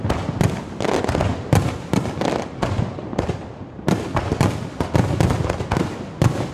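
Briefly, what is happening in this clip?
A long string of firecrackers going off: a continuous, rapid run of sharp cracks and bangs.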